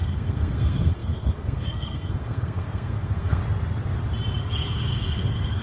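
Outdoor background noise: a steady low rumble, like distant traffic or wind on the microphone, with a thin high tone that comes and goes several times.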